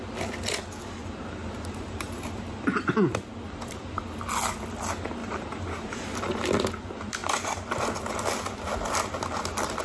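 Close-up chewing and crunching of French fries, with crackly mouth sounds throughout. About three seconds in there is one louder short vocal sound that falls in pitch.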